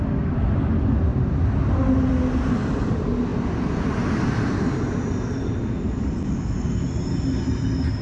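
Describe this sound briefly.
Electric-hauled passenger train rolling slowly into the station: steady wheel rumble with a thin, high-pitched squeal of wheels on the rails.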